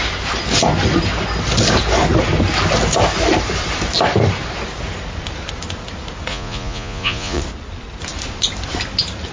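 Chef's knife chopping green peppers on a thick wooden cutting board: five sharp knocks at uneven intervals of about a second. Then, more faintly, oil trickling in a thin stream into an empty cast-iron pot.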